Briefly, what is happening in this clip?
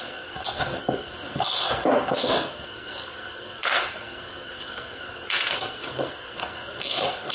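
Steel clutch parts and a hand tool clinking against each other and the aluminium casing of a 1955 Zündapp R150S scooter engine as the clutch is taken apart. About a dozen short, sharp metallic clinks and clicks at uneven intervals, some ringing briefly.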